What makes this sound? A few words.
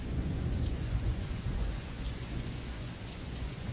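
rain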